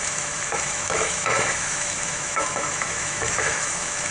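Diced potatoes and beaten eggs frying in oil in a kadhai with a steady sizzle, while a wooden spatula stirs them. The spatula knocks against the pan about seven times, each knock ringing briefly.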